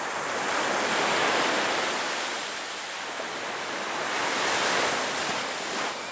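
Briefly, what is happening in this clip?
Ocean waves breaking on a beach.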